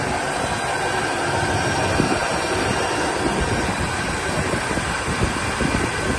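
Brush-making machine running: a steady mechanical hum and hiss.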